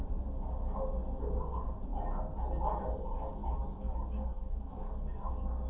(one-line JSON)
{"title": "Pakalniai, Lithuania, abandoned bridge", "date": "2020-06-23 13:40:00", "description": "abandoned metallic bridge construction on the lake: it surely remembers soviet times when there was recreation base...a pair of contact mics and geophone on it.", "latitude": "55.44", "longitude": "25.47", "altitude": "162", "timezone": "Europe/Vilnius"}